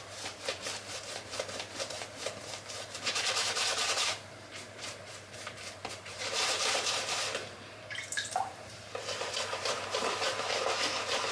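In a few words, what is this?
shaving brush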